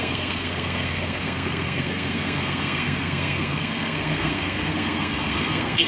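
Heavy cargo truck's diesel engine running in a steady low drone as it climbs a steep hairpin bend, mixed with the engines of cars following through the curve. A brief high-pitched sound comes about five and a half seconds in.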